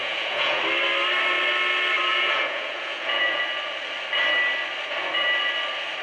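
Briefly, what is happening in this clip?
Model steam locomotive's sound system with a steady steam hiss.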